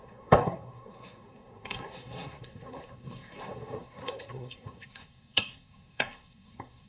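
Wooden spoon stirring food and white wine in a Cookeo multicooker's inner pot: a sharp knock about half a second in, then a stretch of wet scraping and stirring, and a few shorter knocks of the spoon against the pot near the end.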